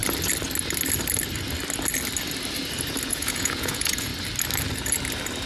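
Mountain bike descending fast, flowy dirt singletrack: a steady rush of wind and tyre noise with constant rattling and quick clicks from the bike's chain and parts.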